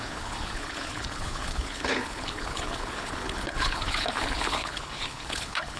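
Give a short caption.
Duck curry being stirred with a long-handled utensil in a large aluminium pot: a wet stirring and scraping with several sharp knocks of the utensil against the pot. A steady low rumble runs underneath.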